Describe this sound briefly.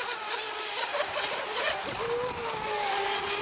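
Several petrol radio-controlled model power boats racing, their small two-stroke engines buzzing at high revs, the pitch wavering up and down as the boats turn and pass.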